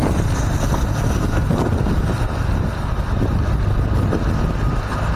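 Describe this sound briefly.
Loud wind rumble buffeting the microphone of an action camera on a moving motorcycle, with the motorcycle's engine running underneath.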